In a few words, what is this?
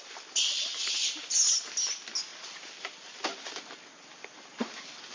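plastic bag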